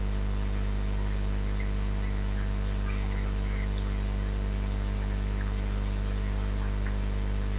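Steady electrical mains hum in the recording, a low buzz of evenly stacked tones that does not change, with a few very faint clicks.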